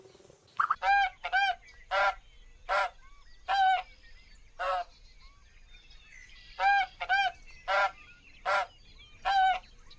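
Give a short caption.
Animal calls in three runs, with abrupt cuts between them.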